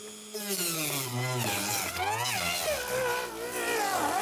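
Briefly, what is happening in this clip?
Handheld rotary tool with a cut-off wheel whining as it cuts through packing tape on a cardboard box, in four bouts, its pitch sagging each time the wheel bites and rising again as it frees.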